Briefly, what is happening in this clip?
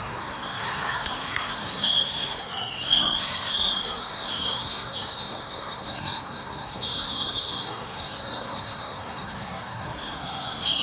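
Several songbirds singing at once, a dense woodland chorus of high-pitched rapid trills and repeated phrases.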